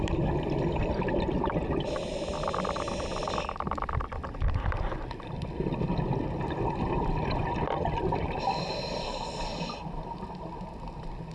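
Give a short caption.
Scuba diver breathing through a regulator underwater.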